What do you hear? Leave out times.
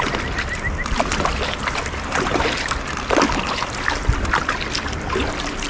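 Kayak paddling on calm water: paddle blades dipping, splashing and dripping, with occasional light knocks. A low wind rumble on the microphone runs underneath.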